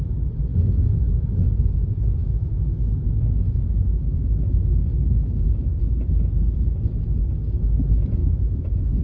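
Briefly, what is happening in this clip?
Car driving, heard from inside the cabin.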